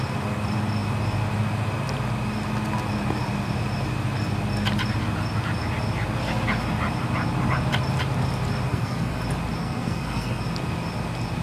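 A steady low drone like a distant motor, with a faint high chirp pulsing about three times a second, and a scatter of short, high clicks and chirps about five to eight seconds in.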